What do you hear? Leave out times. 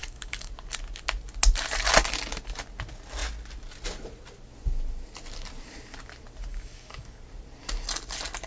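2016 Topps Gold Label baseball card packs being torn open by hand.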